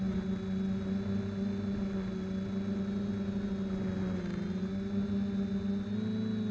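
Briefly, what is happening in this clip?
FPV quadcopter's electric motors and propellers running with a steady hum, recorded by the keychain camera mounted on the craft.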